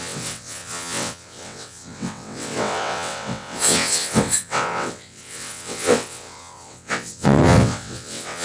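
Rummaging in a fabric tackle backpack and its plastic tackle trays: rustling, scattered light clicks, and one louder scrape or thump about three quarters of the way through.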